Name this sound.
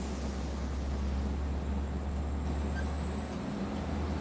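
diesel locomotive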